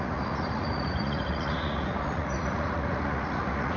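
Outdoor ambience: a steady low background rumble with a few faint, high bird chirps in the first half.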